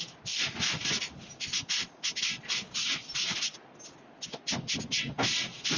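Forging hammer working a red-hot iron billet on the anvil: a quick, irregular run of blows with hissing, crackling bursts.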